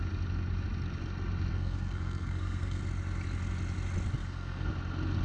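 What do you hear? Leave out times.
Massey Ferguson tractor's diesel engine running steadily, a constant low drone that barely changes in level.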